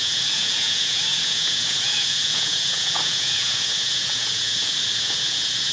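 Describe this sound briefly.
Steady high-pitched chorus of forest insects, running continuously without a break, with a few faint clicks here and there.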